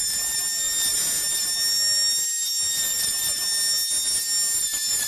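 Oscillating multi-tool running with a steady high-pitched whine while it cuts a grid of shallow lines into a wooden door frame patched with polyester filler, to form the recess for a latch strike plate. The tool stops suddenly near the end.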